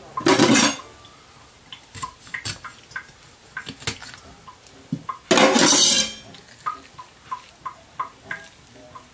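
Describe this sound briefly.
Kitchen knife working on a whole pompano on a wooden cutting board.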